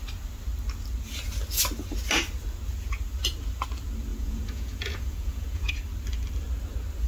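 Tarot cards handled and laid down on a cloth-covered table: faint card taps and slides, with one sharper click a little after two seconds in.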